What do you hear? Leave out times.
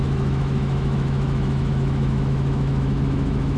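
Light helicopter's engine and rotor heard from inside the cabin in flight: a steady drone with a strong low hum.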